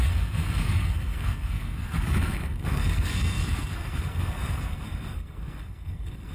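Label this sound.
wind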